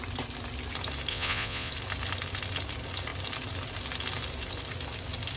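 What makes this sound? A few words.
frying food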